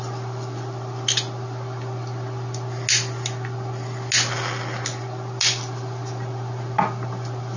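Four sharp clicks, about a second and a quarter apart, from a small object being worked in the hands, the last one weaker. A steady low electrical hum runs underneath.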